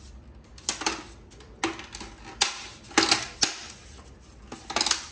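Plastic snap clips of a Huawei B612 router's front cover clicking into place as the cover is pressed onto the housing. About a dozen sharp clicks, some alone and some in quick clusters of two or three.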